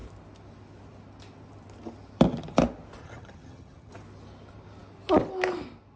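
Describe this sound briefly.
Thin plastic takeaway bags rustling and crinkling as they are handled and set down on a wooden desk, with several knocks of the food containers landing on the tabletop.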